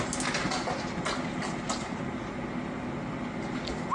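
A Rhodesian Ridgeback waiting for a treat gives a single short, high, rising whine near the end, over a few soft ticks and a faint low hum.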